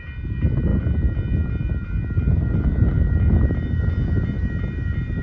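Railroad grade-crossing warning bells ringing steadily as the crossing gates rise after the train has cleared, over a dense low rumble.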